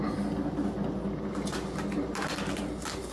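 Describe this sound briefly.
Plastic cling wrap crackling and crinkling as it is stretched over a baking dish and pressed down around the rim.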